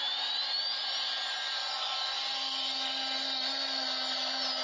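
Battery-powered toy train's small electric motor and gearing running steadily as the locomotive travels along its plastic track: a continuous whirring hum.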